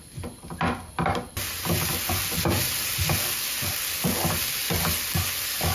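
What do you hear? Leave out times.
A spatula clicking and scraping in a frying pan of diced vegetables.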